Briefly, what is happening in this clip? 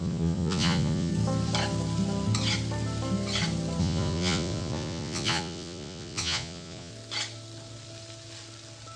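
Spatula stirring and scraping fried rice through a hot nonstick pan, with a light sizzle.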